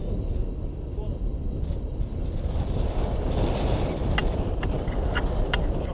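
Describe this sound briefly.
Steady wind buffeting the microphone of a selfie-stick camera during a tandem paragliding flight.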